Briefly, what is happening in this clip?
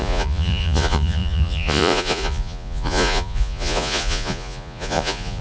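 Long-handled hoe scraping and chopping into dry, dusty soil in repeated irregular strokes, with scuffs and knocks from the blade.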